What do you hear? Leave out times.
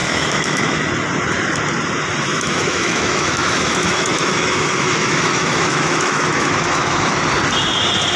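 Steady road traffic noise from passing cars and motorcycles.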